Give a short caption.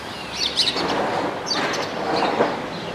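Small birds chirping repeatedly over outdoor street background noise.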